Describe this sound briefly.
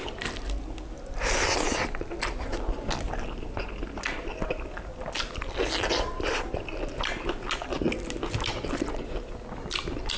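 Close-miked chewing and biting of a mouthful of rice and spicy buffalo meat eaten by hand: wet mouth clicks and crunches, irregular and continuous.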